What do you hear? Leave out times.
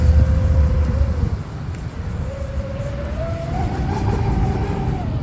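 Twin Rocket 3670 brushless motors of an RC speedboat whining at speed.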